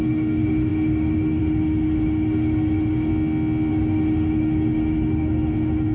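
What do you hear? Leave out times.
Jet airliner's engines and airflow heard inside the cabin during the climb after takeoff: a loud, steady rumble with a strong steady hum and a fainter high whine.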